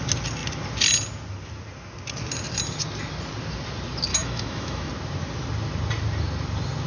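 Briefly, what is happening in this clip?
Loose steel timing chain of a Maruti Swift diesel engine clinking and jingling against its sprockets as it is handled, in a few short separate bursts.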